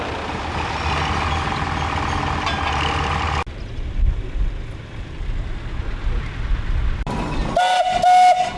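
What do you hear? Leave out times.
Vintage tractor engines running steadily across a stubble field.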